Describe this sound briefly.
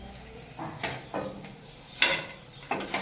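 Long metal spoon clinking and scraping against a steel saucepan of frying oil as fried tortilla pieces are scooped out and dropped onto a clay platter: several separate clatters.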